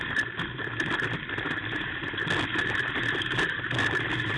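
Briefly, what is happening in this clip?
Off-road race car's engine running hard under load, heard loudly from inside the cockpit, with many short clicks and rattles over the rough dirt track.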